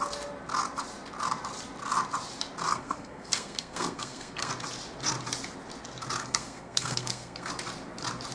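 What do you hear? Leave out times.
Scissors cutting through brown pattern paper in irregular short snips, with paper rustling and crinkling as the cut pieces are spread apart.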